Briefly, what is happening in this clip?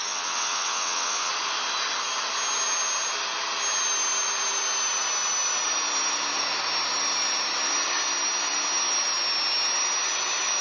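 Festool TSC 55 REB cordless track saw cutting across the bottom of a pine door along its guide rail.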